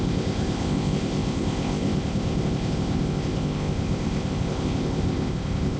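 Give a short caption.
Steady cabin noise of a Boeing 737-800 heard from a window seat over the wing on descent toward landing. The CFM56-7B turbofan and the rushing airflow make an even, deep drone with a few steady humming tones running through it.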